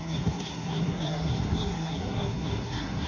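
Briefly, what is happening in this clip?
Motorboat engine running steadily at a distance.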